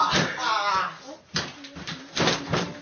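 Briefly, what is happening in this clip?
Several thuds of bodies and feet hitting the floor of a homemade wrestling ring as two wrestlers grapple.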